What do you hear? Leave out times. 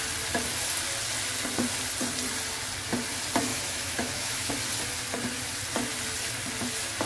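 Corn kernels sizzling steadily in a nonstick frying pan.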